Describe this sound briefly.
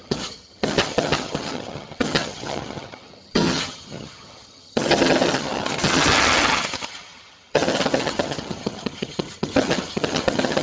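Klasek 268-shot, 20 mm calibre firework battery firing.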